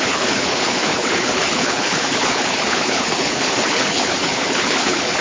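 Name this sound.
stream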